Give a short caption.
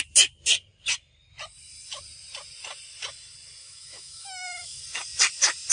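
A young macaque sucking and smacking on its fingers.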